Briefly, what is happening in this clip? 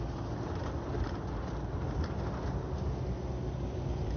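Steady low engine drone and tyre-and-road noise heard from inside a truck's cab while driving on cracked pavement.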